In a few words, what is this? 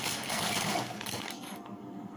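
plastic bag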